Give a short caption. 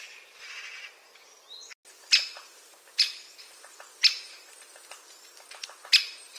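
A European greenfinch calls briefly.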